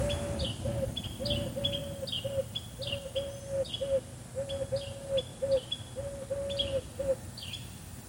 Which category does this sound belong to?
Sound effects > Animals